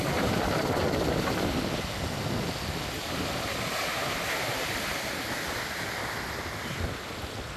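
Small waves breaking on a sandy beach and washing up the shore, loudest in the first second or two and then easing off, with wind rumbling on the microphone.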